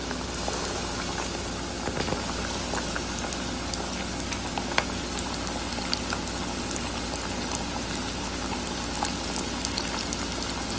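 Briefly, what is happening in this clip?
Egg-washed, breadcrumbed perch fillets sizzling in lard heated to 350 °F in a pot on the stove, with scattered sharp pops.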